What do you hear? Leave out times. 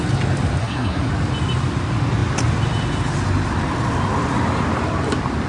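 A steady, low motor-vehicle rumble, with a few sharp metallic clinks over it.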